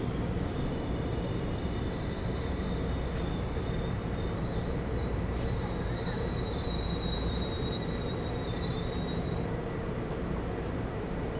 Dalin Station, Chiayi County - At the station platform
At the station platform, lunar New Year, birds sound, The train passed
Binaural recordings, Sony PCM D100+ Soundman OKM II